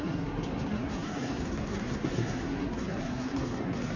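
Steady mechanical hum with an even low drone that holds unchanged throughout.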